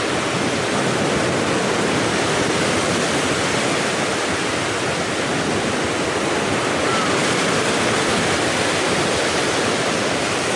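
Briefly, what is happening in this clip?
Ocean surf: waves breaking and washing up the beach as a steady rush that swells and eases.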